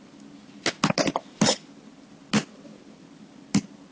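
Computer keyboard keys clicking as a line of code is typed: about ten short, sharp key presses at an irregular pace, with a quick run of several around a second in.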